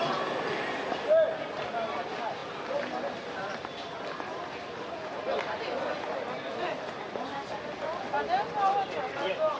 Mostar, Bosnia and Herzegovina - Stari Most
August 2004. Recorded on a compact cassette and a big tape recorder.
During the Bosnia civil war, the Ottoman bridge called Stari Most was destroyed. It was rebuilt and finished in july 2004. I went back to Bosnia and especially to Mostar. There's a old tradition : people are jumping in the river Drina, to proof they would be a good husband. It's a 29 meters high jump. It's very impressive.
Here is an old recording of a guy jumping into the river Drina. It's an old recall of Bosnia.